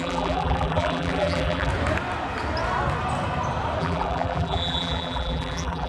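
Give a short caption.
A basketball being dribbled on a hardwood gym court, with voices of players and spectators echoing in the hall and several short high squeaks scattered through.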